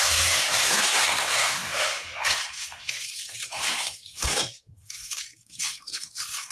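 Thin black plastic bag being handled and crumpled: a dense rustle for the first two seconds, then scattered crinkles and crackles.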